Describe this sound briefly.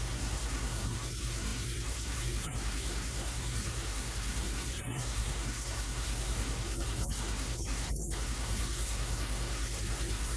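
Steady hiss and static with a low, constant electrical hum, unchanging throughout; no distinct cutting or other sounds stand out above it.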